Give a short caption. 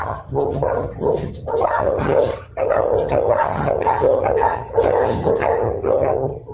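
Kenneled shelter dogs barking without let-up, many barks overlapping with hardly a gap.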